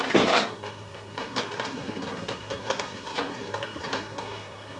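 Cloth bedsheets rustling and swishing as a blanket is pulled and flung about on a bed, with a louder swish about half a second in. A low steady hum runs underneath.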